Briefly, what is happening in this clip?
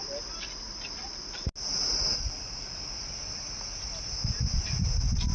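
Insects chirring in a steady high-pitched drone.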